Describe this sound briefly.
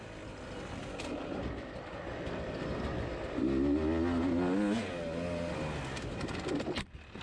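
Beta 300RR two-stroke dirt bike engine being ridden, its pitch rising and falling again and again as the throttle opens and closes.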